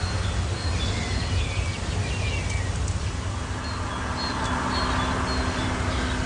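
Outdoor ambience: a steady low rumble with scattered short, high chirps from small birds, and a faint steady hum joining about halfway through.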